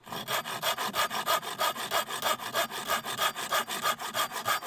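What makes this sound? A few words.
hand saw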